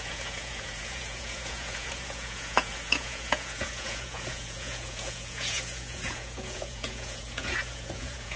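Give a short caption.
Shredded cabbage, carrots and red bell pepper sizzling in a frying pan as they are stirred and tossed with a plastic spatula. Frequent short scrapes and taps of the spatula against the pan sound over a steady frying hiss.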